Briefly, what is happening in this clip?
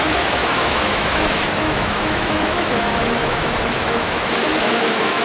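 Water of a waterfall rushing down over rock steps: a steady, dense hiss.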